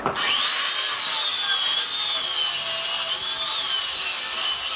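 Sliding compound miter saw cutting through stacked lumber, a steady high blade whine that wavers slightly in pitch under load. The owner says the blade is worn and needs replacing.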